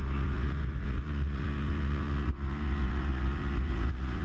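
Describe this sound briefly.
Single-cylinder Bajaj Pulsar 200 four-stroke, a stock engine fitted with an aftermarket exhaust, running hard at racing speed as heard from on board.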